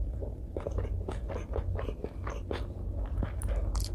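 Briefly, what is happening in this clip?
Close-miked chewing and biting: a person eating rice, braised pork belly and leafy greens by hand, with many quick wet mouth clicks.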